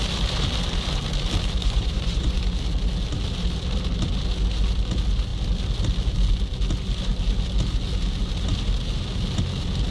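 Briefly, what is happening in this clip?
Rain falling on a moving car, heard inside the cabin, over a steady low rumble of engine and tyres on a wet road.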